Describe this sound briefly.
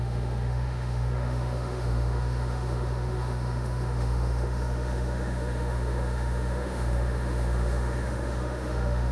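Hyundai HX60A excavator's diesel engine running steadily as the machine digs at a tree's roots.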